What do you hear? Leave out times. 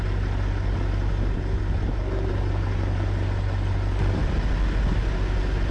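Diesel engines of a dump truck and a LeeBoy 8515B asphalt paver running steadily while the truck tips asphalt into the paver.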